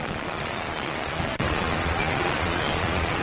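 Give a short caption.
Steady rushing outdoor noise, a broad even hiss, with a few soft rustles and faint clicks from banana leaves and stalks being handled.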